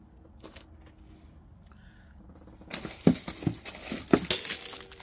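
Crinkling and rustling of a brush-wipe pack and a wipe being handled and rubbed across the tabletop. It starts about three seconds in, after a quieter stretch with one light tap.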